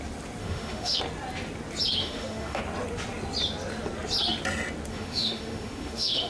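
A small bird chirping over and over, a short high falling chirp about once a second, over a low steady hum.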